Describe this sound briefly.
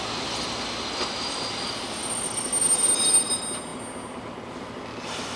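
A railcar running slowly into a station and braking to a stop.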